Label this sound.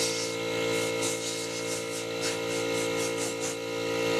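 air compressor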